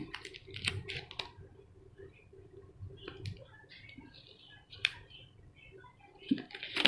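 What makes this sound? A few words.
candy wrapper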